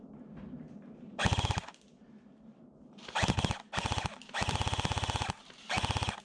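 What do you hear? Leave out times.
Airsoft gun firing on full auto in five short bursts of rapid, evenly spaced shots.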